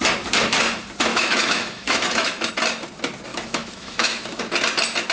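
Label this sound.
sponge scrubbing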